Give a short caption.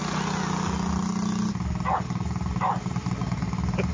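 Chinese 90cc ATV engine running with its pitch shifting as it circles on gravel, with tyres crunching over the stones.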